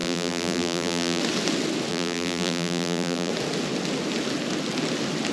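Steady hiss of a snowstorm, wind and falling snow, with faint scattered ticks.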